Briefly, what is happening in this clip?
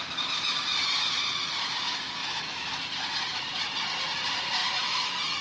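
NS Mat '64 electric multiple unit passing close by: a steady rumble of wheels on rail with a low hum.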